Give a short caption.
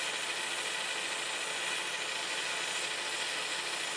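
Metal lathe running steadily with a strip of emery cloth held against the spinning turned part, a rubbing hiss over the machine's hum and whine, dressing the diameter down by a fraction of a thousandth for a close fit.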